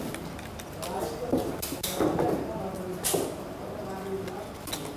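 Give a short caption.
Indistinct background chatter of people talking, with a few light clicks and knocks.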